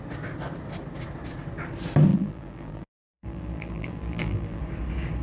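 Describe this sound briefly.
Kitchen handling noises: many light clicks and taps, with a few louder knocks standing out, two of them well apart and another after a brief break in the sound.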